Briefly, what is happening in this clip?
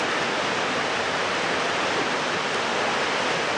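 Niagara Falls.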